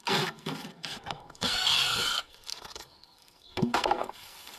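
Cordless drill running in several short bursts, backing screws out of the wooden nesting boxes being removed from a chicken tractor; the longest burst comes about one and a half seconds in. A louder knock of wood sounds near the end.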